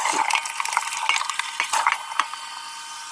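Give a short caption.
Kitchen tap running into a stainless steel sink as a steady thin hiss, with scattered light clinks and rubbing from items being rinsed and scrubbed by hand.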